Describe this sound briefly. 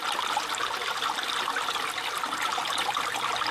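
Shallow brook babbling over pebbles and stones: a steady trickling and gurgling of running water.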